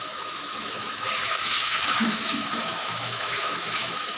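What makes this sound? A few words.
sizzling curry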